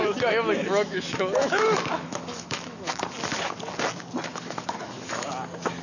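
A basketball dribbled on an outdoor asphalt court: a string of about eight sharp bounces at uneven spacing, with players' voices.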